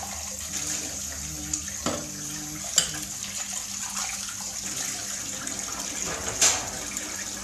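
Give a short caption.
Tap water running steadily into a stainless steel sink as dishes are washed by hand, with scattered clinks of ceramic bowls and plates against each other and the sink.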